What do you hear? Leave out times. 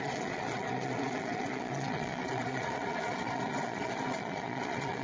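Water running steadily from a bathroom sink's mixer tap.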